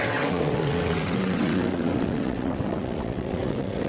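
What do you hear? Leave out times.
ATV engine revving hard again and again.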